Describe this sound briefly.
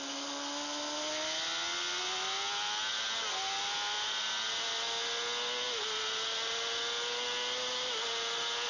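Honda CBR600RR's inline-four engine running high in the revs under hard acceleration.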